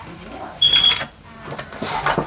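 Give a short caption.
Thin plastic takeout sushi tray and its clear lid being handled and opened: scattered plastic crinkles and clicks.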